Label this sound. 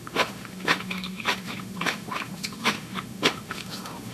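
chewing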